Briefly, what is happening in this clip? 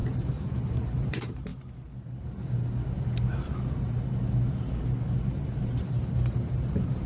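A few light clicks and taps of a soldering iron tip and pliers against a solder lug while desoldering a wire.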